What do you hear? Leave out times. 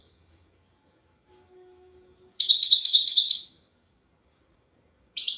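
European goldfinch singing.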